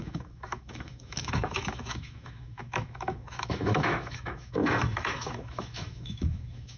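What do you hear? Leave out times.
Cable handling: a network cable being wrapped by hand around the bracket frame of a Garmin LiveScope ice-fishing kit. It gives scattered taps, clicks and rustles.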